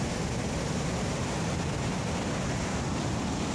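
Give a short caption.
Twister Falls, a waterfall on Eagle Creek, pouring in full flow: a loud, steady rush of falling water.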